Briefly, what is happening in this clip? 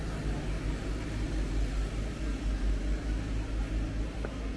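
Street traffic: a vehicle engine running with a steady low rumble and hum.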